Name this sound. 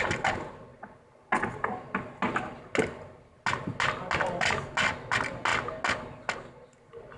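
plastic toys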